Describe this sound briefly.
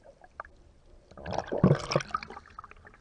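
Sea water splashing and sloshing against a handheld action camera held at the surface, with irregular sharp knocks and short bursts of splashing.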